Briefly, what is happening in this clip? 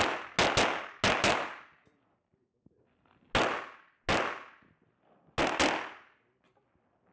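Glock pistol shots in an IPSC stage, each with a short echoing tail.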